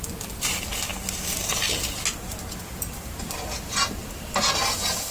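Metal and wooden utensils scraping and tapping on a flat iron griddle as fried egg shami patties are lifted off, several short scrapes over a faint steady sizzle.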